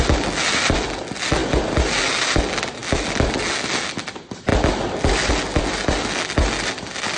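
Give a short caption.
A 6-inch 398-shot cake firework firing.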